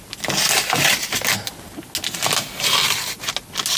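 Protective plastic wrap being pulled and crinkled off a car's rear-view mirror: irregular crackles and rustling.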